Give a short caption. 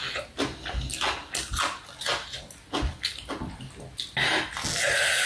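Close mouth sounds of someone eating a spicy cucumber salad with octopus: repeated wet chewing and crunching clicks.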